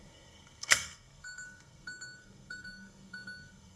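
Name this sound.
camcorder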